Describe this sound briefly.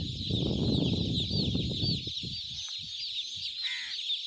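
A dense, continuous chorus of high-pitched peeping from hundreds of newly hatched chicks, with irregular low rumbling noise underneath and a few separate louder calls.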